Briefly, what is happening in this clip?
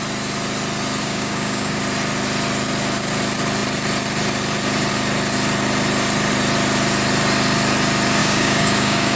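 DOFF superheated steam cleaner in use: a steady hiss of steam jetting from the lance nozzle against the render, over the steady hum of the machine unit running.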